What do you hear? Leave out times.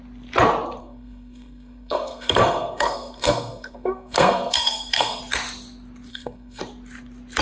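Metal spoon knocking against a ceramic bowl as muskmelon is broken up and mashed in it.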